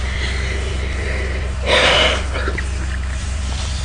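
A pause in a man's talk: a steady low hum, and about two seconds in a single short, audible breath.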